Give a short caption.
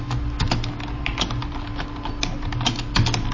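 Computer keyboard being typed on: a fast, irregular run of key clicks, faint, with a steady low hum underneath.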